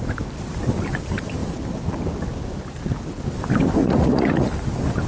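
Wind on the microphone over water lapping, with a louder slosh of water about four seconds in.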